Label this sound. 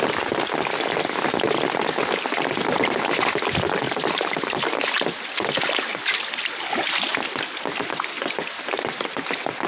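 rain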